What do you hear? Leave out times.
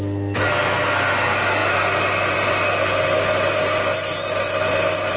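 Milling machine spindle running with a steady hum.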